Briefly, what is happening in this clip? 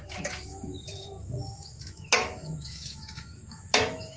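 Homemade manual sheet-metal brake folding a strip of galvanized steel sheet.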